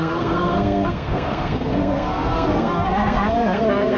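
Pit bike engine revving under varying throttle, its pitch wobbling up and down rapidly and climbing over the second half, over a rough low rush of noise.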